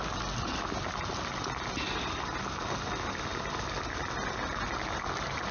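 Thick mutton nihari gravy bubbling in a pot on the stove, a steady simmer with many small pops.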